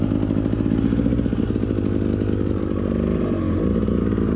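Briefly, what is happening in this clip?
Off-road dirt bike engine revving up and down over and over as it is ridden hard, with some clatter.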